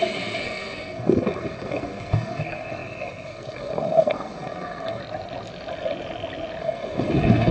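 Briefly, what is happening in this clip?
Scuba diver breathing through a regulator, heard underwater.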